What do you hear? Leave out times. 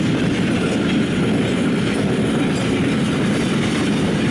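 Intermodal freight train of container flat wagons rolling past at close range: a loud, steady, continuous rumble of wheels on the rails.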